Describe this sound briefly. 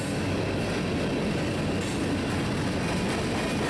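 Freight cars (tank cars and covered hoppers) rolling past close by: a steady loud rumble of steel wheels on rail, with intermittent high-pitched wheel squeal and clacks as the wheels cross rail joints.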